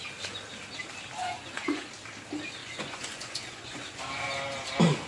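Farm animal calls: a few short calls, then a longer call about three and a half seconds in that ends with a sharp drop in pitch. A few light clicks come with it, one louder near the end.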